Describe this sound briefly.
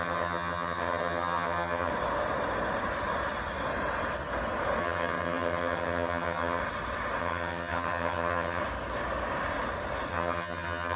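Brazing torch flame burning with a steady, even hiss while it heats a copper refrigerant line's joint at a compressor stub and brazing rod is fed in.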